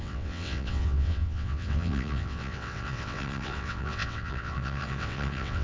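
Scraping and rubbing by hand on the metal of a truck clutch pressure plate, in repeated short strokes, over a low rumble that grows louder twice.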